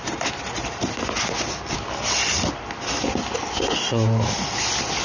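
Cardboard packaging being handled: scattered taps and knocks, with a brief rustle about halfway through, as the retail box is lifted out of the shipping carton.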